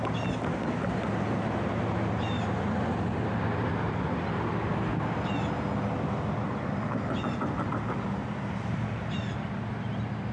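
Steady outdoor traffic rumble at a railroad grade crossing, with quick runs of clunks as car tyres cross the rails at the start and again about six and a half seconds in. Short high bird chirps come every few seconds.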